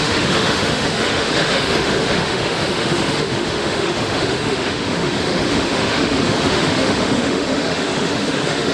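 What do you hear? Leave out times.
Freight cars of a Union Pacific train rolling past close by: a loud, steady rumble of steel wheels on rail as the cars cross a railroad diamond crossing.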